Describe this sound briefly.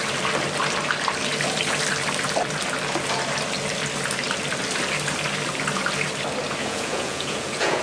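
Running water splashing steadily with scattered small clatter, over a steady low hum.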